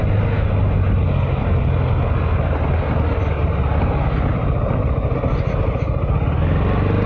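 Yamaha X-Max 250 scooter's single-cylinder four-stroke engine running as the scooter rides along at town speed, heard from the rider's position together with a steady rushing noise. The engine note becomes steadier near the end.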